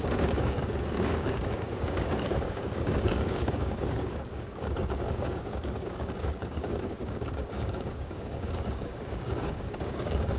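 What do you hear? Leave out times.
Kayak hull breaking through a quarter-inch sheet of solid ice: the ice cracks, crunches and scrapes along the hull without pause, with sharper cracks now and then.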